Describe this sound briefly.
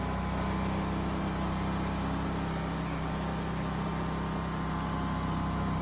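A small engine running steadily at a constant speed, with a strong low hum that does not change.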